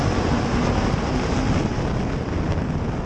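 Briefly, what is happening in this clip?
Stock car's engine running hard at racing speed, heard from an onboard camera, its pitch rising and falling a little as the throttle changes around the oval.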